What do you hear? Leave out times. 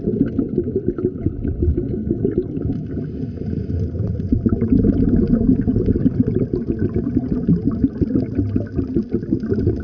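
Underwater sound picked up by a camera in its housing.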